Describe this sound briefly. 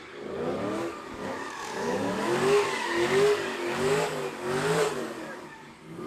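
Cars doing donuts and burnouts: engines revving hard, their pitch swinging rapidly up and down, over squealing, skidding tyres.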